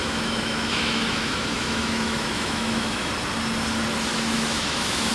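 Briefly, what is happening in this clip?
Steady mechanical hum with a low droning tone that drops out briefly a few times.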